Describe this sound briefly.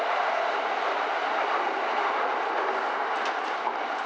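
E231-series electric train running, heard from the driver's cab as it leaves a tunnel.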